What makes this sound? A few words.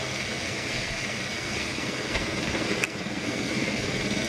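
helicopter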